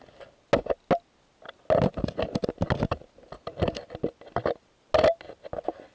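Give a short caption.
Irregular run of sharp clicks and knocks picked up underwater, bunched closely together.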